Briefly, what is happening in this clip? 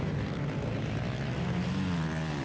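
Motocross dirt bike engines running and revving.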